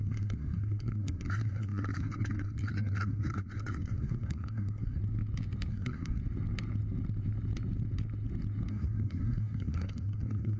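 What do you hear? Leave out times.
Mountain bike riding down a dirt trail, heard from a camera mounted on the bike: a steady low rumble of knobbly tyres and wind, with frequent clicks and rattles from the bike over bumps.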